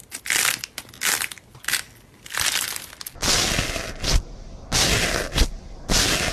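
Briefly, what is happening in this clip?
Slime being stretched, squeezed and pressed by hand, giving dense rapid crackling and popping like crunchy, beaded slime.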